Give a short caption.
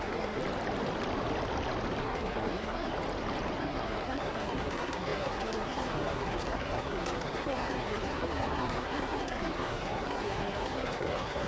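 Rough sea surf breaking over rocks.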